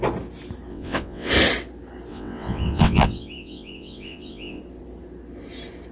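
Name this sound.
clicks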